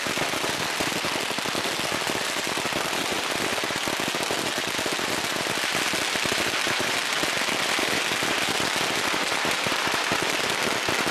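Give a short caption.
A Liuyang 'Hindoe 7000' firecracker roll, a long three-layer string of nitrate crackers, burning through as a dense, unbroken crackle of rapid bangs.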